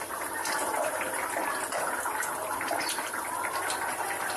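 Potato curry simmering and bubbling in a pan on a gas stove while a spatula stirs it, with scattered small pops and clicks and one sharper click about two seconds in.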